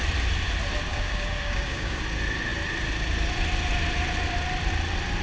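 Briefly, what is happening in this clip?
Go-kart heard from onboard at racing speed. Its pitch rises and falls as it accelerates and slows through the corners, over a heavy low rumble.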